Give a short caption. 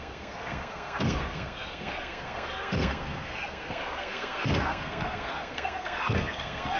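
Sharp, heavy thuds of a pro-wrestling bout: blows landing and bodies hitting the ring canvas. There are a few early on.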